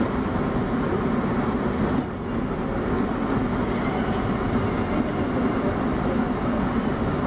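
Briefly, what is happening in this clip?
Osaka Metro 21 series subway train running steadily, a continuous rumble of wheels on rail and traction equipment.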